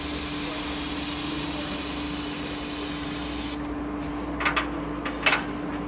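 Airless paint spray gun of a HYVST SPT 490 sprayer spraying paint through its tip: a loud steady hiss that starts sharply and cuts off about three and a half seconds in as the trigger is released. A steady hum runs underneath, and two brief clatters follow near the end.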